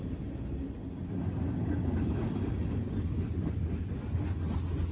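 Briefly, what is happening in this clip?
Freight train's tank cars and covered hoppers rolling past: a steady, loud rumble and clatter of steel wheels on rail, with scattered clicks as the wheels cross rail joints.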